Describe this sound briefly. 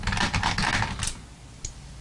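Precision screwdriver working small screws out of the plastic bottom case of a Dell Inspiron M5010 laptop. Several bursts of rapid clicking and scratching, with single sharp clicks between them.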